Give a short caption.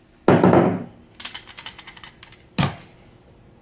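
Hands working a ball of biscuit dough on a floured wooden countertop.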